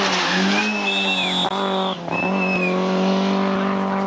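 Hatchback rally car driven hard: the engine runs at high revs, its pitch dipping briefly twice. The tyres squeal twice, about a second in and again about two and a half seconds in.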